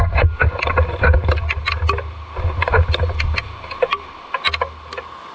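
Irregular patter of raindrops striking a hard surface close to the microphone, several sharp drips a second, over a low rumble that dies away about three seconds in.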